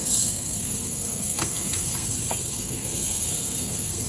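Butter and pancake batter sizzling on a hot electric griddle: a steady hiss, briefly louder just after the start as fresh butter is rubbed onto the hot surface.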